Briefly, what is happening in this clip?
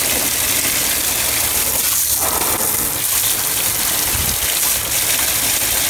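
Water from a garden hose pouring and splashing steadily onto the ground. A dog snapping and lapping at the stream breaks it up now and then, with short splashy surges.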